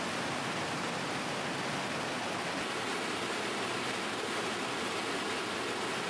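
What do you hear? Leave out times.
Steady rush of water from a boulder-strewn mountain stream and waterfall.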